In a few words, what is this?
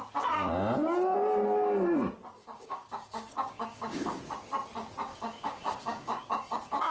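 cow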